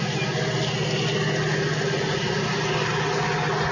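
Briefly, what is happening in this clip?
EMD diesel locomotive's engine running steadily as the train approaches, a low hum growing slowly louder. A few birds chirp faintly.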